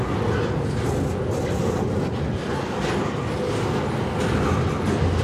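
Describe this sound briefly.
Double-stack intermodal container train rolling past at close range: a steady rumble of steel wheels on rail, with repeated clacks of the wheelsets over rail joints.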